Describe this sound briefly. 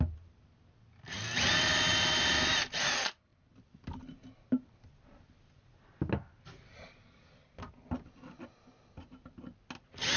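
Ryobi cordless drill running in four separate bursts, a steady whine each time, drilling mounting holes for the water pump base, with small clicks and knocks of handling between the runs.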